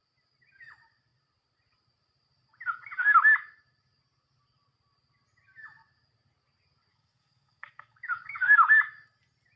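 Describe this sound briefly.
Black-naped oriole calls.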